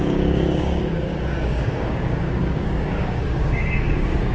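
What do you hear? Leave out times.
Heavy, slow-moving street traffic.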